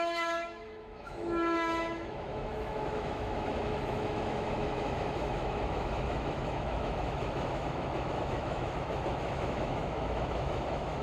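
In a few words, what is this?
train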